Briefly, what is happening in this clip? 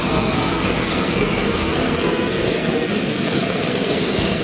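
Propane gas weed burner's flame burning with a steady rushing noise as it is held on weeds.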